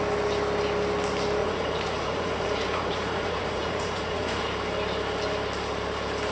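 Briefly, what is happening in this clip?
Compact wheel loader running steadily with a constant whine, over an even hiss.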